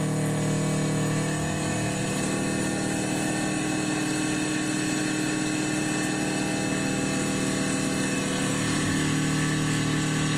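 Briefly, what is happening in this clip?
Tormach PCNC 1100 CNC mill's spindle running while an end mill cuts a metal block under flood coolant, a steady machining sound with several held tones over a noisy wash.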